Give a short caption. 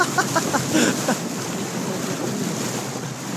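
Steady rush of water and wind along a moving boat, with wind buffeting the microphone.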